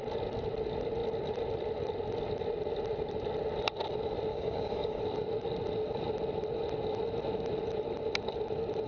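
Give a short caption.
Steady rush of wind and road noise on a bike-mounted camera as a road bike rolls along asphalt at speed, with a few faint ticks.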